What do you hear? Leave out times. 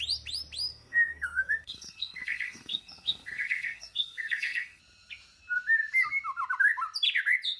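White-rumped shamas singing: loud, varied whistled phrases that slide up and down, with short pauses between phrases.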